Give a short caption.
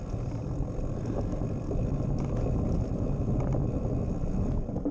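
Mountain bike ridden fast over gravel and a rough dirt trail: tyres crunching and the bike rattling over bumps, under a steady wind rumble on the bike-mounted camera's microphone.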